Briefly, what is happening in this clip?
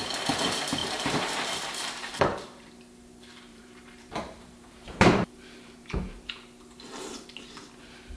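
A run of separate knocks and thuds.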